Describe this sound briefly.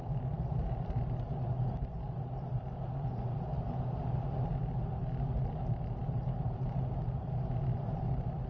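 Steady wind rush over a camera microphone carried on a moving bicycle, deep and unbroken.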